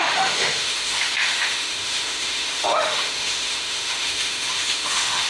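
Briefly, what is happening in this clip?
Chopped onion frying in butter and ghee with cumin seeds in a pan, sizzling steadily, with irregular scrapes and knocks as it is pushed in and worked in the pan.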